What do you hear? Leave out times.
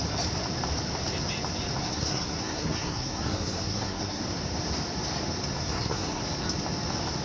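Steady jet-airliner cabin noise, engine and airflow rumble heard from a window seat over the wing while the aircraft rolls along the ground.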